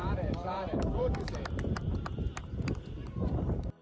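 Voices calling out over a steady low rumble, with a run of sharp clicks through the second half. The sound cuts off suddenly at the end.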